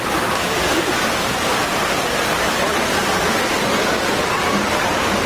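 Steady rush of water from a decorative indoor fountain splashing down into a rock basin.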